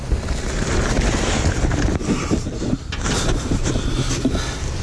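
Handling noise on a hand-held action camera's microphone as it is carried and rubbed: a continuous rustling, scraping noise with a few dull knocks.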